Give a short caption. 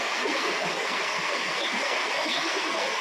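Steady rush of flowing water, with a few faint high chirps over it.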